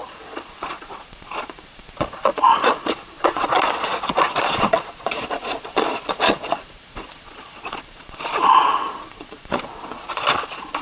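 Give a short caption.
Cardboard product box and its packaging handled and opened by hand: scraping, rustling and crunching of cardboard with scattered clicks and knocks.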